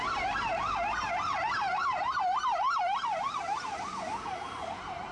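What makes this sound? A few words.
siren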